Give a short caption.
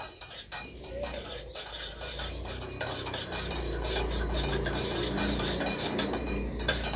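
Metal spoon stirring chicken in a metal pot, with many quick scrapes and clinks against the pot's sides.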